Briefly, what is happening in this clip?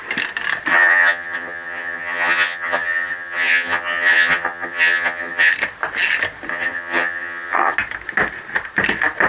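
Socket ratchet clicking in quick runs as nuts are undone on the crankcase of a Triumph T120R Bonneville engine.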